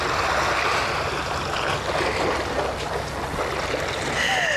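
Small sea waves washing against a seawall: a steady wash of water noise, with a brief high-pitched sound near the end.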